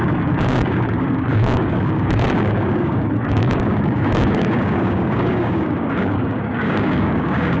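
Scania truck engine running loud and distorted through a tuned exhaust, with irregular sharp cracks about once a second.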